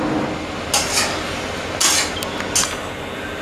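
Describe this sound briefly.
Several short, sharp clinks or taps at irregular intervals over steady background noise.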